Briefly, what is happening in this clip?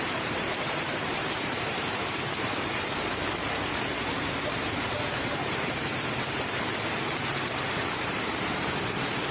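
Heavy rain pouring down on a street, a steady, even rush of falling water with no letup.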